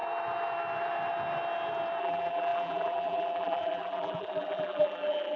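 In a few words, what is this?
commentator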